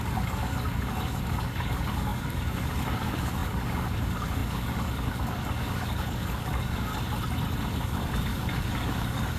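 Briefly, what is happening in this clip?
Vortex water fountain running: water swirling and trickling steadily in a glass jar, with a steady low hum underneath.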